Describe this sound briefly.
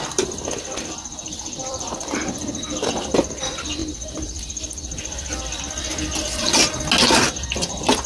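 A metal ladle stirring a boiling pot of fish curry sauce, scraping and clinking against the aluminium pot.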